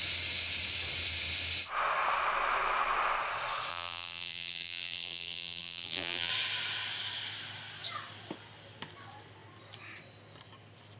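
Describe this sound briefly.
Butter melting and sizzling in a steel cooking pot on a stove: a steady frying hiss over a low hum.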